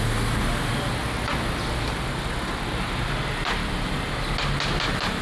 Zhengyi Rd., Guanxi Township - Cut pineapple
At the corner of the road, Traffic sound, Fruit shop, Cut pineapple
Guanxi Township, Hsinchu County, Taiwan, 25 July 2017, ~07:00